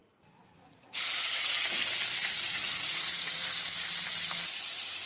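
Raw chicken pieces hitting hot vegetable oil in a kadai: after a near-quiet start, a loud, steady sizzle begins suddenly about a second in as the meat starts frying.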